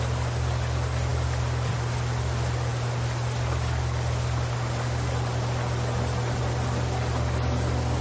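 Crickets chirping in a fast, even rhythm, several chirps a second, over a low steady hum.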